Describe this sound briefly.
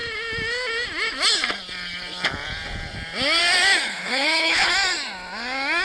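Small nitro engine of a HoBao Hyper 7 RC buggy being driven hard.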